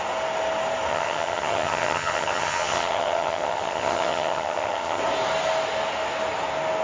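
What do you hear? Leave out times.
Dyson vacuum cleaner running steadily through its hose attachment, a constant motor whine over a rushing hiss of air. Now and then faint crackles stand out as crunchy debris is sucked off the shag rug and up the hose.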